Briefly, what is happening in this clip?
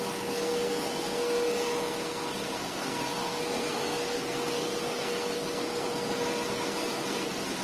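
Ship's engine-room machinery running: a loud, continuous hum and rush with a few steady tones that swell and fade.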